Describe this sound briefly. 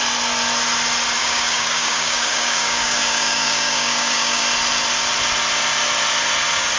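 Table saw running steadily while its blade cuts through a solid red oak stair tread.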